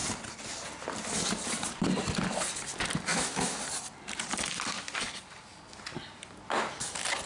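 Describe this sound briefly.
Cardboard box being opened and unpacked: scattered knocks and scrapes of the cardboard, with rustling of packing paper and plastic wrap.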